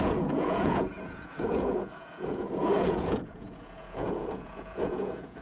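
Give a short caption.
Axial SCX10 II RC crawler's electric motor and gearbox running in short stop-start bursts.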